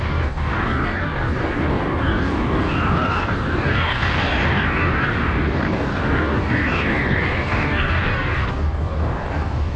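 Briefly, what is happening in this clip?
Hang glider in flight: airflow rushing over the wing-mounted camera's microphone, a loud, steady wind rumble.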